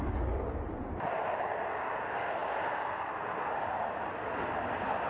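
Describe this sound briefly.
Jet engines of a twin-engine Sukhoi Flanker-family fighter.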